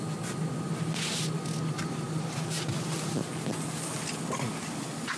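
Steady low hum of a running air handler, with scattered short clicks and rustles of handling as a temperature probe and its meter are moved over foil-faced duct insulation.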